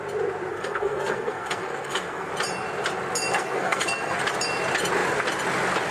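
Miniature railway train with its carriages approaching and running past, growing louder. It makes a steady running noise with repeated sharp clicks from the wheels and a few short high squeaks in the middle.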